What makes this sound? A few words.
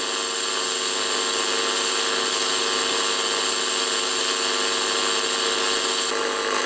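power tool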